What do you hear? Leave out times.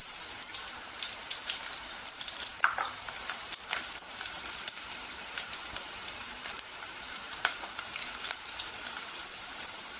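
Sliced onions sizzling steadily in hot oil in a non-stick pan, stirred now and then, with a few sharp knocks as the wooden spatula hits the pan.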